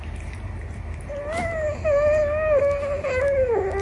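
Baby's voice: one long, drawn-out whiny call, held fairly level for about two and a half seconds and dropping in pitch at the end.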